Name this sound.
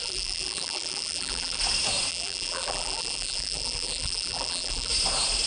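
insects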